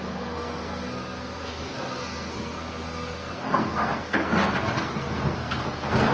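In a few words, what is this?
excavator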